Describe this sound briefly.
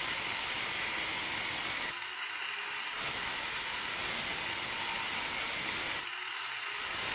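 Electric grinder cutting a small metal piece.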